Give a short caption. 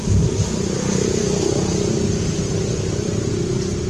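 Wind buffeting the microphone, with a steady engine hum underneath.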